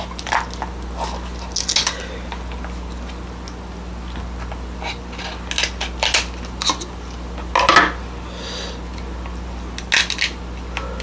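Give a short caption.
Kitchen scissors snipping through the shell of a cooked king crab leg, and the shell cracking as it is cut and prised apart: a string of irregular sharp cracks and snips.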